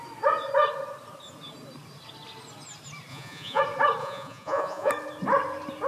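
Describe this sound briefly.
A herding dog barking in three quick runs of two or three short barks each, with birds chirping faintly behind.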